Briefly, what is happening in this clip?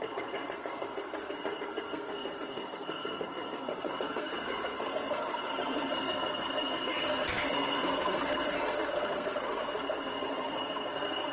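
Conveyor-fed food cutting machine running as it slices breaded cutlets: a steady mechanical clatter with a fast, even pulse and a faint steady whine.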